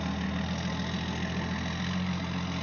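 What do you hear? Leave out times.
Truck-trial MAN 6x6 prototype's engine running at low, shifting revs as the truck crawls over a steep dirt mound.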